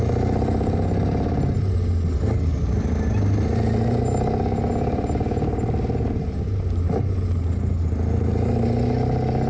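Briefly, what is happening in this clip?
Scania 143 lorry's V8 diesel engine pulling hard, heard inside the cab; its note climbs and breaks off a few times, as if between gear changes.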